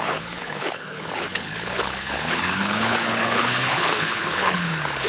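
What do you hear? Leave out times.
Off-road vehicle engine revving.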